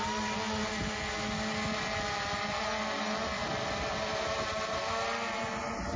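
Steady hum of a small engine running, with wind gusting on the microphone.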